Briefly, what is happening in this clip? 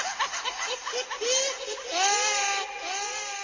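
A high-pitched cackling laugh: a quick run of short 'ha's that slows and fades away.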